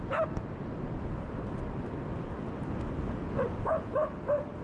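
Dogs barking in short, high yaps: one about half a second in, then a quick run of four about three and a half seconds in, excited barking from dogs chasing a seagull. A steady low rush of wind runs underneath.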